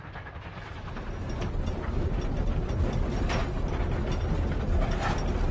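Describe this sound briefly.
Great Western steam locomotive and coaches running.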